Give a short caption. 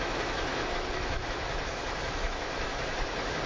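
Diesel engines of a coupled pair of ex-JNR KiHa 37 railcars idling while the train stands at the platform.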